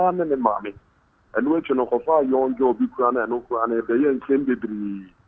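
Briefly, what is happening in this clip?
Speech only: a voice talking in a steady flow.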